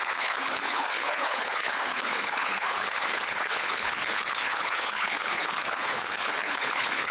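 Theatre audience applauding, a steady, sustained round of clapping, with a few voices underneath.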